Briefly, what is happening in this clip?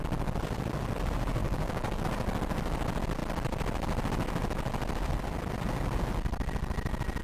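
Helicopter rotor and engine noise heard from inside the cabin, loud and continuous with a rapid chopping beat.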